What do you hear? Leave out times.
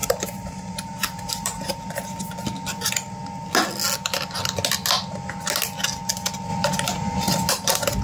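Cardboard retail box being handled and opened by hand: irregular clicks, taps and scrapes of the paperboard flaps and fingers against the box.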